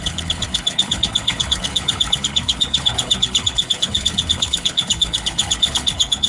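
Cockatiel giving a rapid, even string of short high chirps, about ten a second, while attacking a toy.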